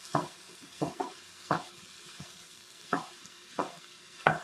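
Plastic spatula jabbing and scraping in a frying pan of raw ground beef and chopped green pepper, breaking the meat up for browning: about seven short strikes at uneven intervals, over a faint sizzle.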